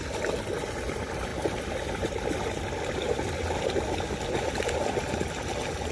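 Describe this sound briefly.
Water pouring steadily from the open mouth of a drainage pipe into the lake, a constant splashing trickle.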